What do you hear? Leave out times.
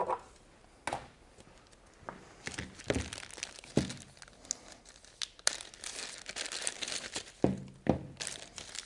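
Clear plastic bag crinkling as it is opened and handled to get at small brass pipe fittings for an oil pressure test gauge, with a few sharp light knocks in between.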